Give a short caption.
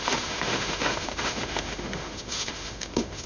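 A heart-shaped gym chalk reform being broken and crushed by hand: irregular sharp snaps as chunks crack off, among gritty crunching and crumbling into loose chalk powder.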